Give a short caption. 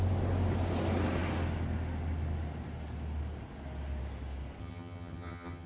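Street traffic.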